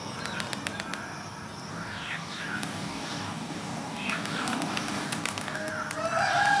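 Birds calling outdoors, with short falling chirps and a louder, longer call about six and a half seconds in. Scattered light clicks and ticks run throughout.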